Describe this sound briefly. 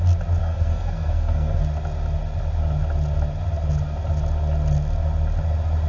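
Side-by-side UTV engine running as the machine drives along a muddy trail, heard from on board.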